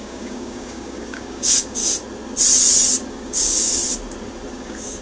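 Aerosol can spraying in four short hissing bursts, the third the longest, over the steady hum of a spray booth's exhaust fan.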